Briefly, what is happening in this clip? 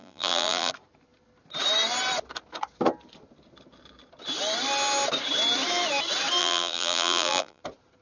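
Cordless drill-driver running in short bursts, its motor whine rising and falling in pitch as it drives the screws out of an old angle grinder's gear housing.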